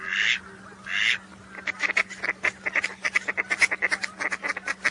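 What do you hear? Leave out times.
Whistling ducks calling: dense runs of rapid, high whistled notes over a steady low hum.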